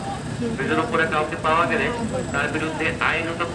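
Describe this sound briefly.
Voices talking inside a bus, over the low, steady hum of the bus's engine as it moves slowly.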